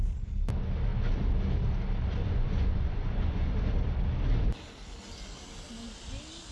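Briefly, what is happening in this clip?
Passenger train running at speed.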